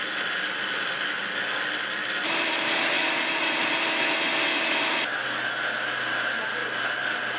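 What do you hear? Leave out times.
Electric stand mixer's motor running steadily with its beater turning in the bowl, the hum changing in pitch and tone abruptly several times.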